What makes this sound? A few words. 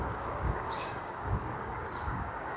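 bird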